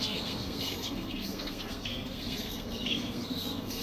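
Many small birds chirping at once, a dense steady chatter of short high chirps, over a steady low hum.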